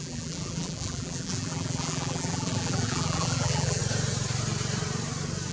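A vehicle engine passing by, its low hum growing louder to a peak about three and a half seconds in and then fading.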